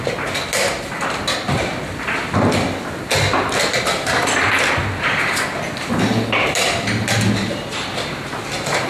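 Sharp, scattered wooden clicks and taps of chess pieces being set down and chess clock buttons being pressed, a handful of separate knocks over a few seconds against a low hum of a busy hall.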